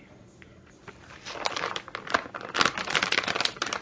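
Plastic food bags crinkling as they are handled. The crinkling starts about a second in and goes on as a dense, irregular run of crackles.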